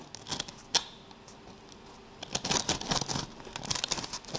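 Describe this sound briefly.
Serrated bread knife sawing back and forth through a freshly baked loaf of white bread, its crust still crisp from the oven, in rapid rasping strokes. The sawing comes in two long stretches.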